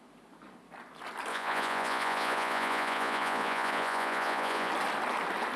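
A large seated audience applauding, starting about half a second in, building quickly and then tapering off near the end.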